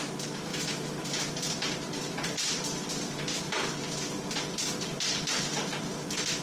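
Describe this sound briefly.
Food crackling and popping in a pan on an electric stove.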